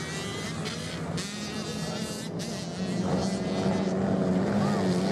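Several dirt-bike motorcycles racing on sand, their engines revving and running together. They get louder about three seconds in as the bikes corner toward the listener.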